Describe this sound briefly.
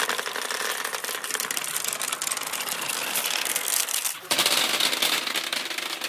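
Glass marbles and crystal balls clattering as they roll and bounce down a perforated board slope: a long, rapid run of clicks and knocks.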